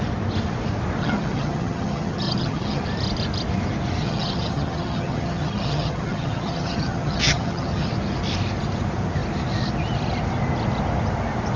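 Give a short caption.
Sand martins calling at their nesting colony: many short, repeated calls throughout, over a steady low background noise.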